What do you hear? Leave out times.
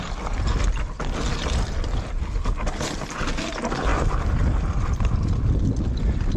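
Mountain bike tyres crunching and clattering down loose slate scree, with many small knocks and rattles from the stones and the bike, under wind rumbling on the microphone.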